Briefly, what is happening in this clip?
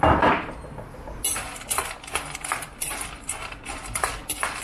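Metal spoon clinking and scraping against a stainless steel bowl of dry kibble as a dog's meal is prepared.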